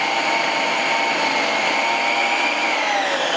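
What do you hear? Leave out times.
Preethi Zodiac mixer-grinder motor running at speed, spinning the grating disc of its food-processor attachment while a carrot is pushed through and shredded.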